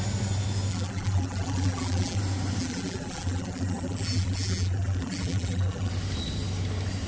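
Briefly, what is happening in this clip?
A freight train led by a five-unit EMD diesel consist rolls past with a steady, heavy engine drone.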